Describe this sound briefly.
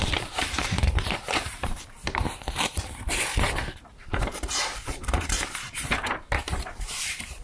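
Pages of a book being turned quickly one after another: a rapid, uneven run of papery swishes and flips, with a few brief pauses.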